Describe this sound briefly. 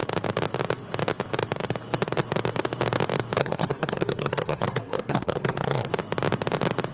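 Fireworks display barrage: shells bursting and crackling in rapid, dense succession.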